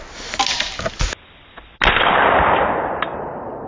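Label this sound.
gunshot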